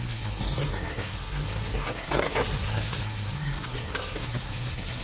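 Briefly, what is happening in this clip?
Jeep Wrangler engine running and revving in low gear as it crawls up onto a boulder, its pitch rising and falling, while brush and branches crackle and snap under the tyres and bumper.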